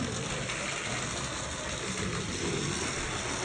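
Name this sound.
toy train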